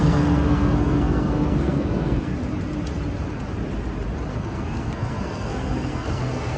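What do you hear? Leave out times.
City street traffic.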